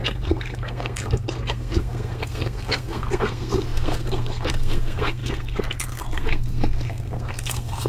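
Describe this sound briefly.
Close-miked chewing of sushi: many small irregular wet clicks and soft crunches from the mouth, with a steady low hum underneath.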